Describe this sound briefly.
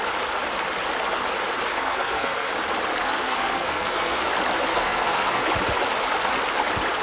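Steady rush of falling water, as of a waterfall pouring into a pool.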